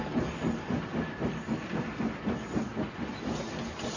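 Steam locomotive puffing: a rhythmic series of short hissing chuffs, about two to three a second.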